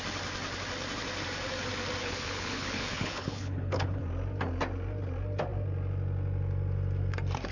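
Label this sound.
firewood processor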